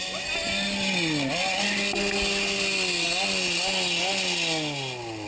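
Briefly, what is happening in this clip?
Small dirt bike engine revving up and down unevenly.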